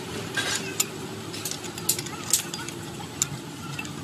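Steady low engine-like rumble with scattered sharp clicks and taps.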